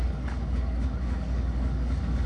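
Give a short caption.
Low, steady rumble of a passing train.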